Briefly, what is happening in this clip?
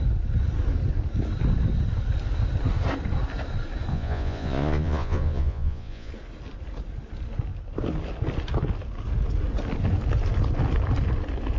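Mountain bike riding over rough trail with heavy wind buffeting on the microphone, the tyres and frame rattling and knocking over rocks and bumps.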